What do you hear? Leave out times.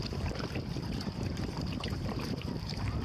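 Kayak being paddled: wind rumbling on the microphone, with the splash and drip of the paddle blades dipping in and out of the water. A steady high-pitched hiss sits above it.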